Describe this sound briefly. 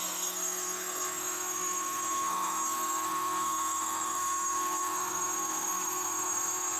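Hobby CNC router's spindle running with a steady high whine while the machine works through its cutting program.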